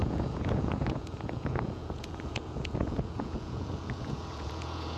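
Wind buffeting the phone's microphone on a moving scooter, over a low steady hum of the scooter and road, with scattered sharp ticks.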